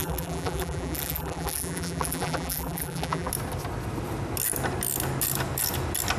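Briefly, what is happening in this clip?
Hand socket ratchet clicking in irregular runs as it tightens a brake caliper mounting bolt on a motorcycle's front fork, over a steady low hum.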